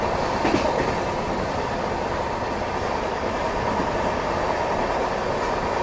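Passenger express train running along the track: steady rolling noise of the coach's wheels on the rails, with one sharp click about three-quarters of a second in.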